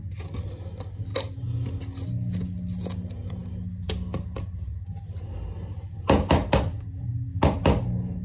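Sharp clicks and taps from handling hockey trading cards on a hard surface. There is one tap, another a few seconds later, then three quick clicks and, a second on, two more. Faint rustling and a low steady hum run underneath.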